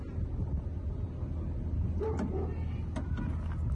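Porsche Macan's powered tailgate motor running as the tailgate closes, with a couple of short clicks near the end as it latches, over a steady low hum.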